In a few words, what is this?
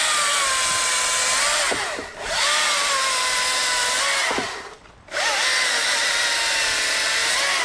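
chainsaw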